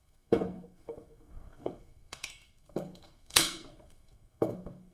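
Plastic wall-socket faceplates and plugs being handled, a series of short clacks and scrapes, about seven in all, the loudest a sharp clack about three and a half seconds in.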